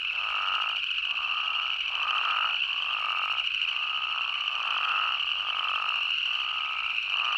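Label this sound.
toad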